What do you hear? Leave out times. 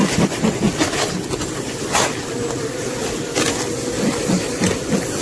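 A bee smoker's bellows being pumped, puffing smoke in a quick, regular rhythm over an open honeybee hive, with the steady hum of the bees underneath.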